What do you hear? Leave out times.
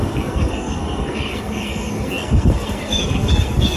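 Wild birds calling outdoors.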